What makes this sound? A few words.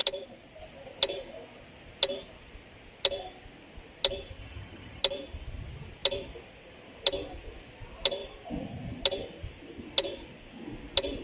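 clock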